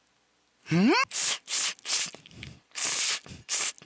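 Cold spicy bibim-myeon noodles being slurped up in a rapid run of short, noisy sucks, starting about a second in with a brief rising squeak.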